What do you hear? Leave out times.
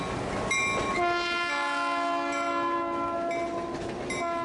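Freight locomotive's Leslie three-chime air horn blowing the grade-crossing signal.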